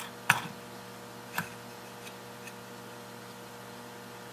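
Small metal parts clicking as a pin is dropped into a model engine's valve-train linkage: one sharp click about half a second in and a smaller one a second later, over a steady electrical hum.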